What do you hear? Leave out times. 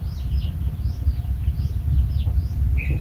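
Small birds chirping, with many short, quick, high rising calls repeating throughout, faint over a low rumble.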